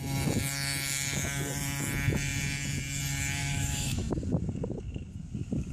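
Off-road motor vehicle engine running loudly at a steady pitch for about four seconds, then rising and falling unevenly as the throttle is worked, before dropping away near the end.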